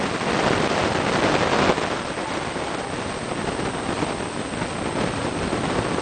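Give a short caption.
Steady hiss of recording noise.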